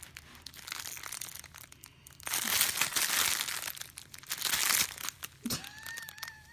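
Crinkling and rustling of a clear plastic bag of diamond-painting drill packets being handled, with many small crackles, loudest in the middle couple of seconds.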